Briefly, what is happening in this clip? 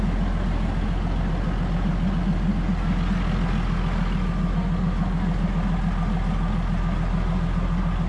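A heavy engine idling steadily, a low even hum that does not rise or fall.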